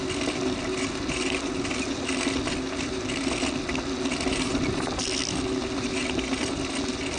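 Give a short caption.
Steady ride noise from a bicycle-mounted camera: a constant hum with the rush of wind and tyres on asphalt.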